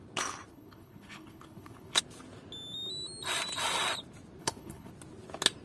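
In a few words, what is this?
cordless drill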